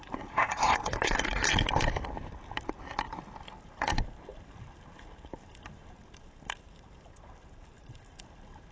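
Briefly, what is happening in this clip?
Underwater sound picked up by an action camera lying on the seabed.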